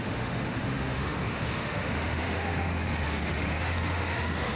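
City street traffic: a steady background of vehicle noise, with a low engine rumble that swells about two seconds in and eases off near the end.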